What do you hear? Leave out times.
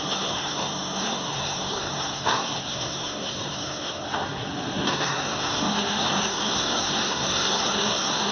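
Robotic MIG welding line for four-wheeler chassis at work: steady, loud machine noise with a dense hiss and a few faint clicks.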